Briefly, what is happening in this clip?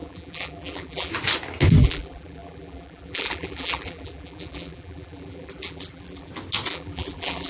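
Vinyl LP record sleeves being handled: quick rustles and crinkles of card and plastic sleeves as records are picked up and held out, with a few soft thumps.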